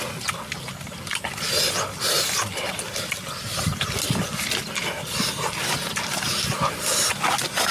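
Close-up eating sounds: wet chewing and smacking, with short crackles and clicks as roasted pork is torn apart by hand.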